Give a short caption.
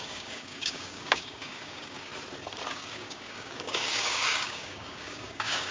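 Dry, crumbly cement chunks being crushed and broken by hand in a basin: a gritty crumbling rustle with many sharp cracks as lumps snap apart.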